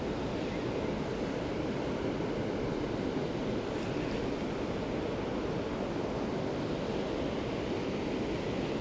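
Steady rushing of water pouring over a river weir, mixed with wind on the microphone.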